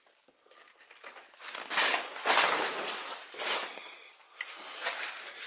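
Footsteps shuffling and scuffing over a debris-littered floor, with rustling; the loudest scuffing comes about one and a half to three seconds in.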